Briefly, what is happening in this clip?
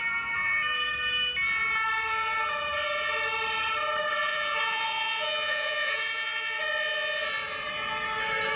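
Several German two-tone emergency-vehicle sirens (Martinhorns) sounding at once from a passing convoy, each alternating between its two notes, out of step and at different pitches, so the tones overlap in a shifting jumble.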